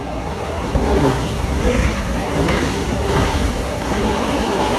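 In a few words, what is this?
freight train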